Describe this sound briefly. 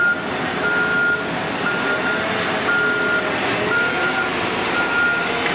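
Heavy diesel engines of an asphalt paver and road rollers running steadily.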